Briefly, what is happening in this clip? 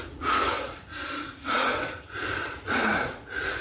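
A man panting hard.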